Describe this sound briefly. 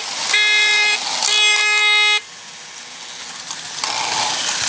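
Lionel and Marx O-gauge toy trains running on tinplate track, a steady running noise from their motors and wheels.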